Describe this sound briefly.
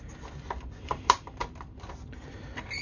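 Hard plastic parts of an Acid Rain toy vehicle clicking and knocking as they are handled and turned over: irregular light clicks.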